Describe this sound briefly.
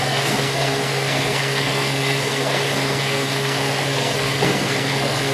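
Steady drone of factory machinery running: a low hum with a few steady whining tones above it, unchanging throughout.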